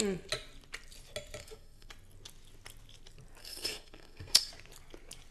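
A person eating a seafood boil by hand: chewing and wet mouth sounds with scattered small clicks, a brief hummed "mm" at the start, and one sharp click about four and a half seconds in.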